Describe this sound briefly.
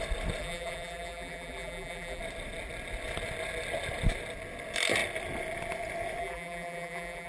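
Underwater sound through a submerged camera.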